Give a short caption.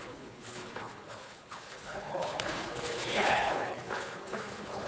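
Kickboxing sparring bout.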